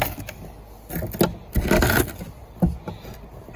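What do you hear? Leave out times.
Peeled garlic cloves crushed under the flat of a chef's knife on a wooden cutting board.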